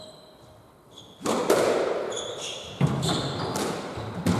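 Squash rally: the ball is struck by rackets and cracks off the court walls, several sharp echoing hits starting about one and a half seconds in. Court shoes give short squeaks on the wooden floor between the hits.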